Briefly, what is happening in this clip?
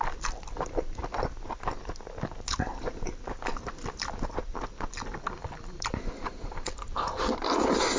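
Close-miked mouth sounds of a person eating chicken curry and rice by hand: wet chewing, biting and smacking clicks that carry on without a break.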